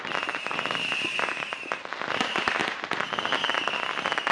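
Many fireworks and firecrackers going off at once: a dense, fast popping and crackling. A high, thin tone comes and goes over it in stretches of about a second.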